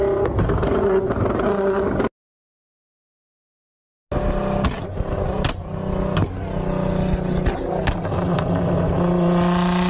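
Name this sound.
car exhaust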